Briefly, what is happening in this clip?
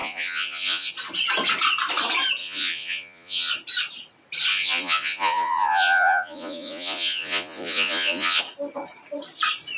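A flock of young chickens cheeping and chirping almost without pause as they settle on a roost, with a few lower clucking calls and occasional wing flaps.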